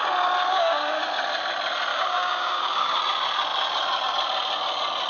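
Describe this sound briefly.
Model Class 24 diesel locomotive's DCC sound decoder, a Loksound 5 loaded with a Class 25 sound file, playing a running Sulzer diesel engine through a small sugarcube speaker, mixed with the rattle of the model train running on its track.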